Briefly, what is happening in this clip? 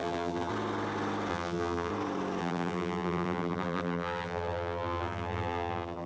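Heavy diesel log-truck engines running under load, a steady low drone whose pitch sags and climbs again as the truck works.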